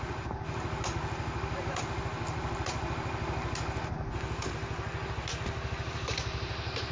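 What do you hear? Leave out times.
A vehicle engine idling steadily, with sharp clicks or knocks at irregular intervals over it.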